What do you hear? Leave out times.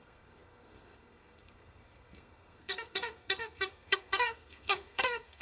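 A puppy chewing a plush toy snake's squeaker.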